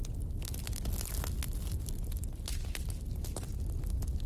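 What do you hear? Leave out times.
Flat metal spatula scraping and tapping against an aluminium kadai while stirring scrambled egg bhurji, making irregular sharp clicks and scrapes.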